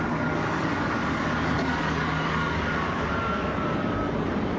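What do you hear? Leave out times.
Kalmar RTD1623 log handler's diesel engine running as the machine works and drives.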